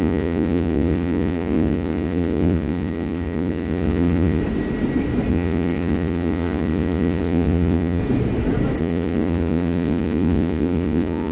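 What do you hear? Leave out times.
R44 subway car of the Staten Island Railway running steadily along the line, heard from on board: a continuous low rumble of wheels on rail with a faint steady high whine above it.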